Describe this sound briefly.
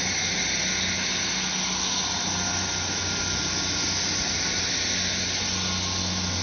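Great Western Railway Class 158 diesel multiple unit running past and pulling away.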